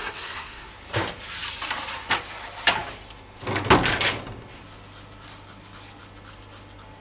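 Knocks and scrapes as loaves of dough on a long wooden peel are pushed into a deck oven, then the oven's metal door slides shut with a loud clatter about three and a half seconds in, the loudest sound. A steady low hum follows.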